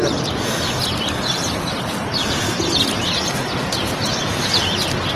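Outdoor city background noise, steady, with small birds chirping over and over.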